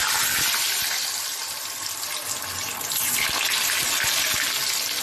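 Whole potatoes sizzling in hot oil: a loud, steady hiss that starts suddenly as the first potato goes in, eases a little, then grows louder again about three seconds in as another potato is dropped in.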